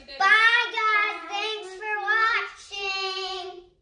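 A young girl singing in a high voice: four drawn-out notes, the last held steady and longest, stopping just before the end.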